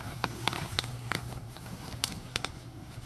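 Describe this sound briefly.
Thick plastic sheeting wrapped around rolls of carpet crinkling and crackling under a hand, in irregular sharp crackles over a steady low hum.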